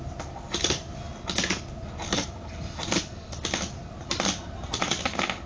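Fingerboard clacking and tapping against a wooden floor and a small box as tricks are tried, a dozen or so irregular sharp clicks and knocks.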